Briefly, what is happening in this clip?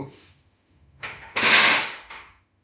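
Metal burner parts and a pan support being set back onto a stainless-steel LPG gas stove top: about eight separate clanks and knocks, each ringing briefly.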